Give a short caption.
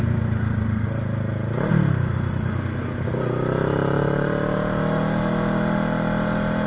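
Motorcycle engine heard from the rider's seat while riding, its note dropping and climbing with gear changes and throttle.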